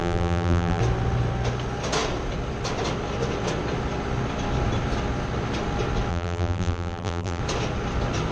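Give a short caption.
Kubota tractor's diesel engine running steadily, with frequent clacks and rattles from the tractor and its hay wheel rake.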